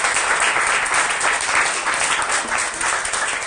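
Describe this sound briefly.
Audience applauding.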